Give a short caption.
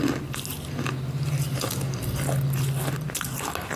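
Edible clay (nakumatt) being chewed right at a clip-on microphone: a steady run of sharp, crisp crunches, mouth-close.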